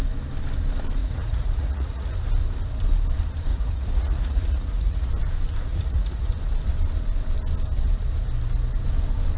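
Steady low rumble of a Mercedes 4x4 SUV driving, heard from inside the cabin: engine and tyre noise with no sharp knocks or bumps.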